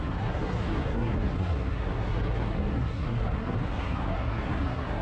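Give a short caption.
Ocean surf breaking and washing in over shallow water on a sandy beach, a steady rushing noise. Wind buffets the microphone.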